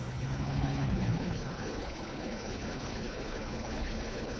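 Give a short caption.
Steady rush of water and spray as a water-skier is dragged through the water behind a towboat.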